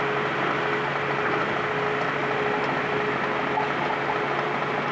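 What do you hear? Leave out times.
Terra-Gator 8133 self-propelled slurry injector running steadily as it drives along injecting slurry into the grass, a constant engine note with a steady hum.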